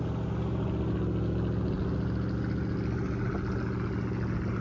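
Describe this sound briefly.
Freshly overhauled Chrysler 318 marine V8 running steadily on a test stand just after its first start.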